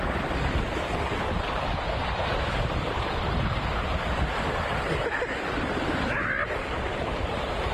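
Fast whitewater rushing and splashing around a raft running down a whitewater river ride, heard from a camera riding low at the water's surface. The sound is a steady, even rush with no pauses.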